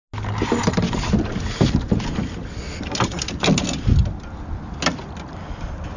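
Sounds of a canoe on the water: several sharp splashes and knocks, some sliding down in pitch, over steady wind noise on the microphone. The sound cuts in abruptly after a moment of silence.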